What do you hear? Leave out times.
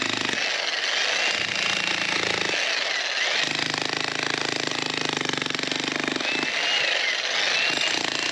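110-volt electric demolition jack hammer hammering continuously into hard rock.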